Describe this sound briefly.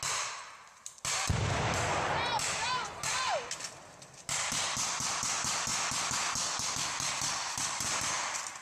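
Rifle gunfire: a few single shots.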